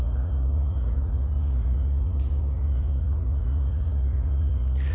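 Steady low electrical hum with a few even overtones, the background noise of the recording, with one faint click about two and a half seconds in.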